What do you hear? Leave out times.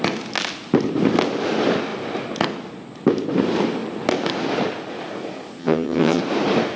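Consumer firework battery (Argento Blütenstaub) firing shot after shot.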